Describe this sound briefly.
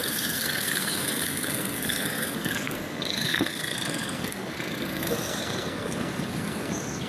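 A large colony of bats flying in a cave, a dense steady chatter of high squeaks and fluttering wings.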